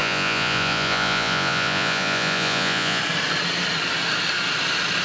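Air compressor running: a steady machine hum under a strong, even hiss of air.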